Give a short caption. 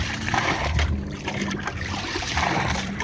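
Shallow water splashing and trickling in irregular bursts as fish trapped in a net are gathered by hand.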